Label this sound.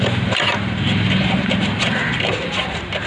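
vehicle engine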